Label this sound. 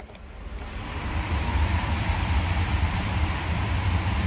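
vehicle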